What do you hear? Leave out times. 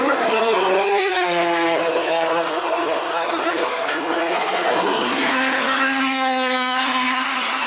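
Historic racing cars' engines at full throttle.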